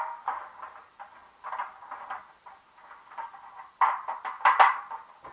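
Thin sheet-metal patio heater hood sections being handled and fitted together at a joint: irregular scraping and rattling of the metal, with a cluster of sharper clicks about four seconds in.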